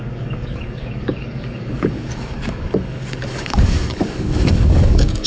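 Footsteps and low thumps of someone moving about in flip-flops on a bass boat's carpeted front deck, starting about three and a half seconds in and ending with a sharp knock. Before that there is only a low steady hum with a few light clicks.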